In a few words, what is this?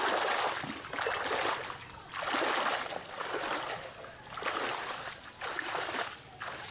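water splashing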